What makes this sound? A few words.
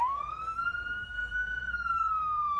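siren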